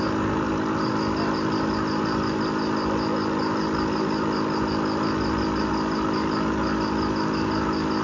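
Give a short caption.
Steady mechanical hum of an aquarium pump or filter, with a rapid high-pitched pulsing that drops out and returns several times.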